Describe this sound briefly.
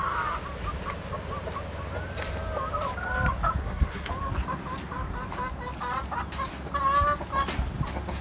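Domestic hens clucking in a coop, short calls coming one after another throughout.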